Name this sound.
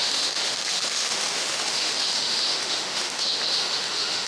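rain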